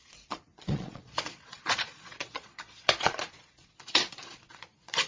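Cardstock rustling and crackling as die-cut pieces are popped out of a kit sheet and the leftover paper frame is pulled away, with sharp crackles about once a second.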